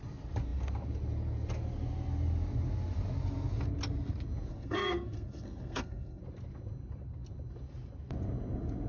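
Car engine and road rumble heard from inside the cabin as the car drives off. A short horn toot comes about four and a half seconds in, followed by a single click a second later.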